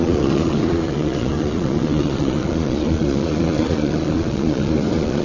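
Hot tub jets running, a steady churning and bubbling of water with a pump's rumble underneath.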